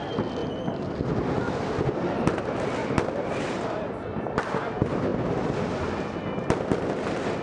Berlin: Vermessungspunkt Friedelstraße / Maybachufer - Klangvermessung Kreuzkölln ::: 01.01.2013 ::: 00:44